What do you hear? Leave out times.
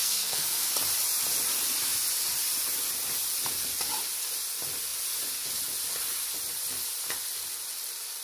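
Potatoes, peas, carrots and onion with spices sizzling in oil in a kadai while being stirred with a metal spoon, with a few clicks of the spoon against the pan.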